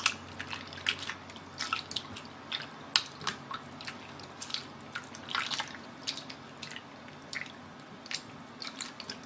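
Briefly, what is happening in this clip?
Water sloshing and dripping as a hand kneads and squeezes soaked dried radish strips in a glass bowl of water.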